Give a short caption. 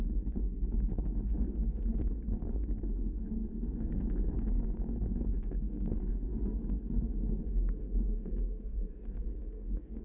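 Steady low rumble of a full-suspension electric mountain bike rolling over a dry gravel dirt trail, heard through a handlebar-mounted camera: tyre and trail noise with many small scattered ticks and rattles from the bike.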